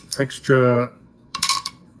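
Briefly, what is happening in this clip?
Small metal sewing-machine parts, presser plates and feet, clinking and rattling against each other and the plastic tray as they are picked through in an accessory box, in a few uneven bursts of clatter.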